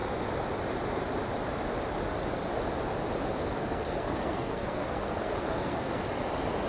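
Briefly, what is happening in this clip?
Waterfall rushing: a steady, unbroken roar of falling water.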